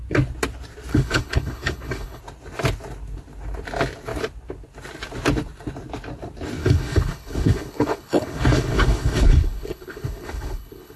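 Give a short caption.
Plastic instrument-cluster surround being worked into its dashboard clips by hand.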